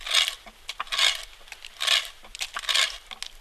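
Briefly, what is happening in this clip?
T-handle spiral wood auger being turned by hand as it bores into a log.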